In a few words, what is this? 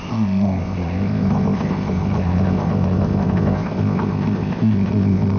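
rotary tool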